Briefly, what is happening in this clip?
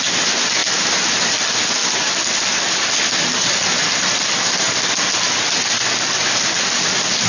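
Steady heavy rain hissing on pavement and nearby surfaces, with scattered sharper drop taps.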